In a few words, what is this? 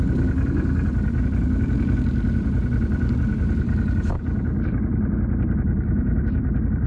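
ATV engine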